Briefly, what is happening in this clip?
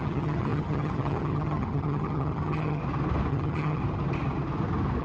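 WashTec SoftCare² Takt rollover car wash running: a steady mechanical noise with a low rumble, broken a few times by short clicks.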